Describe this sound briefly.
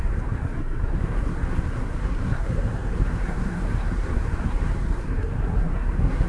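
A car being driven at a steady pace: an even, low rumble of engine and tyre noise with no sudden events.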